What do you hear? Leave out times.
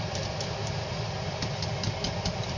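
Wire whisk being stirred through thin khichuri in a stainless-steel pot.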